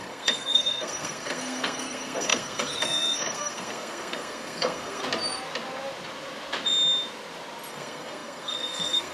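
Scattered metallic clanks, scrapes and short high squeaks from found-object percussion instruments, with a louder clatter about six and a half seconds in.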